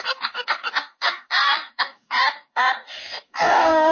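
A person's voice laughing in short, rapid bursts with gaps between them, performed for a jackalope puppet. Near the end, a longer wavering voiced cry.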